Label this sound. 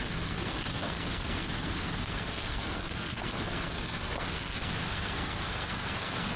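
hand mixing food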